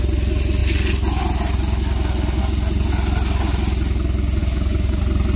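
An engine running steadily with a fast, even low drone, under the hiss of a hose spraying water onto a fibreglass boat hull and its trailer.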